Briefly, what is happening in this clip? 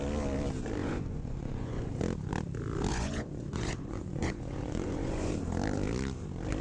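Honda 400EX sport quad's single-cylinder four-stroke engine under way, its pitch climbing and dropping over and over as the rider works the throttle and shifts. There is a heavy low rumble of wind on the helmet-camera microphone.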